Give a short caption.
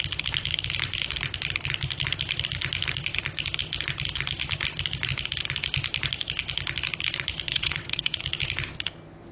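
Fast, continuous typing on an Adamas by RAE custom mechanical keyboard: stock V2u switches in an aluminium plate, gasket/top-mount, no foam, with GMK Serika ABS keycaps.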